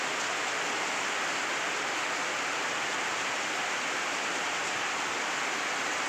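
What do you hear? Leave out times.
Heavy rain pouring down steadily on a concrete yard and garden plants, a dense even hiss with no breaks.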